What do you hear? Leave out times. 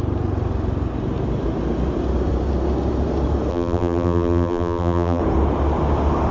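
Honda BeAT scooter's small single-cylinder engine running steadily at cruising speed, heard from the rider's seat with road and wind noise over the phone's microphone.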